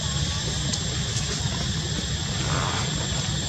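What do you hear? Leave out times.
Steady outdoor insect chorus, a constant high-pitched buzzing, over a low rumble.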